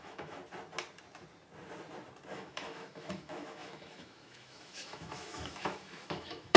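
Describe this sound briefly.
Cut-out square of laminate chipboard worktop being worked loose and lifted out of the hob opening.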